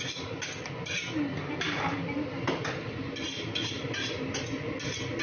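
A knife working on a fish at a kitchen sink: a run of short scraping strokes, about three a second, pausing briefly about halfway through, with light metallic clinks.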